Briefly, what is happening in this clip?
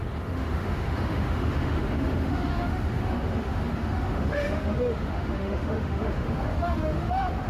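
Heavy road traffic crawling in a jam.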